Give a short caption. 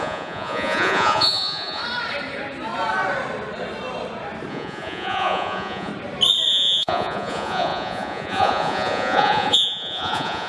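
Spectators' and coaches' voices calling out, echoing in a gymnasium.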